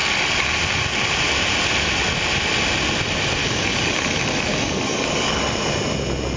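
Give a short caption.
Radio-controlled helicopter in flight, heard from a camera mounted on the helicopter itself: the motor, gears and rotor give a steady whine over a rushing noise.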